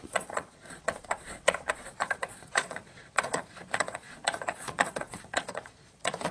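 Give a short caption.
Irregular metallic clicks, clinks and knocks of steel parts and tools being handled on a Harley-Davidson four-speed transmission case, as a steel sleeve is worked over the mainshaft and tightened by hand to pull the shaft in, with a few louder knocks among them.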